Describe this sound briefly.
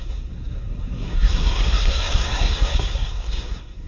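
Wind rushing over the camera's microphone with skis scraping across packed snow on a downhill run.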